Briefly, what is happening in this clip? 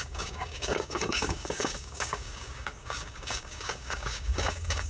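Paper being handled and scraped by hand: an irregular run of short scratches, rubs and small clicks.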